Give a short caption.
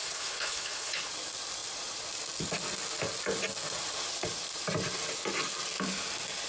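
Egg-coated bread frying in a nonstick pan with a steady sizzle.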